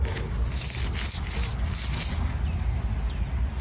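A gloved thumb rubbing dirt off the top of a small dug-up metal plaque, a quick series of faint scratchy rubs that stops about two and a half seconds in.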